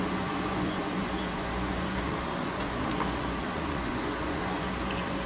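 A steady low hum runs under a few light clicks from hands and a tool working the old wiring harness connector and its hardened rubber grommet in the truck's firewall. The sharpest click comes near the end.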